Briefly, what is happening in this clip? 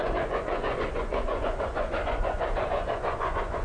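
Rio Grande K-36 narrow-gauge steam locomotive working a passenger train, its exhaust beating in a fast, even chuff.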